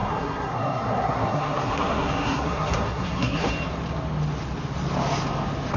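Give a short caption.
Steady low hum of a parked vehicle idling, heard inside its cabin.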